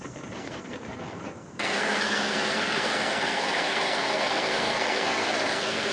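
X-raid Mini rally car driving in with wind buffeting the microphone. About one and a half seconds in, this gives way abruptly to the car's engine running steadily at idle. A sharp knock comes near the end.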